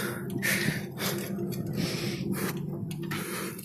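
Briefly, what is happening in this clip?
A man breathing hard while pedalling a bicycle.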